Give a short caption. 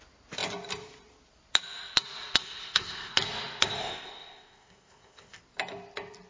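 Leather washers being tamped down onto a steel knife tang with a metal tube: runs of sharp knocks, with scraping between them.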